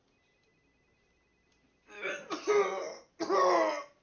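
A man loudly clearing his throat with a hacking cough, in two bursts starting about two seconds in.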